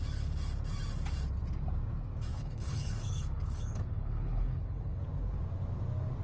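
Semi-truck's diesel engine running under way, heard from inside the cab, with cab rattles and creaks in the first half. The engine pitch rises slightly in the second half as it picks up revs.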